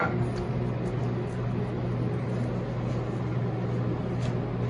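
Two quick slaps at the very start as a whole sea bream is set down on a plastic cutting board. Then the steady low hum of kitchen equipment runs on.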